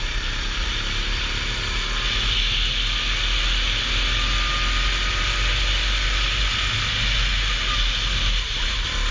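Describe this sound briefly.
Go-kart engine at racing speed.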